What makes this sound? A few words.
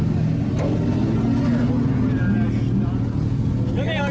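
car engine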